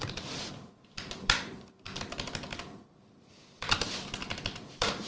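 Typing on a computer keyboard: several quick runs of rapid key clicks, separated by short pauses.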